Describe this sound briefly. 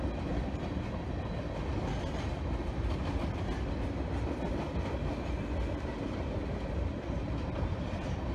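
Freight train of boxcars and tank cars rolling past.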